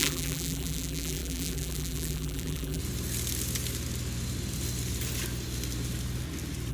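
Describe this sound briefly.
Sany SY50U mini excavator's engine running steadily under load while its Mongo flail mulcher head shreds brush, with crackling and snapping of wood and vegetation.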